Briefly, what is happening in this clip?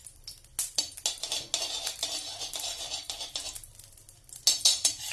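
A metal spoon clinking and scraping against a bowl and the inside of a kadhai as ghee is scooped into the hot pan.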